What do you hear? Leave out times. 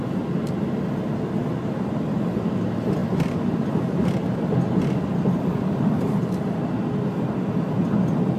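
Heavy semi-truck on the road, heard from a nearby vehicle.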